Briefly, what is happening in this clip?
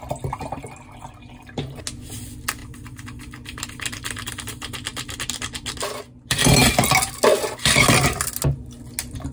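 A drink being made in a glass: small clinks and clatter of glass.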